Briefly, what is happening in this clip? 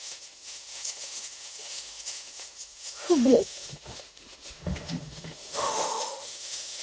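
Plastic-gloved hands rubbing and squishing hair dye through hair, a soft, steady crinkling hiss.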